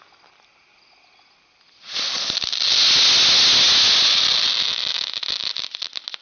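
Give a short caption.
A ball of fifty-plus crackler fireworks going off.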